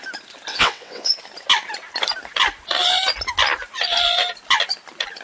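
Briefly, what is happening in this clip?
Eurasian coots calling.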